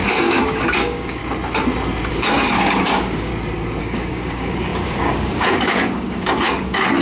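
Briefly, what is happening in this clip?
Hydraulic excavator with a log grapple loading rubberwood logs onto a truck: the diesel engine runs steadily beneath repeated irregular wooden knocks and clunks as logs are gripped and dropped onto the load.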